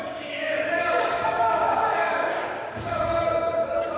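A person's voice with dull thumps beneath it.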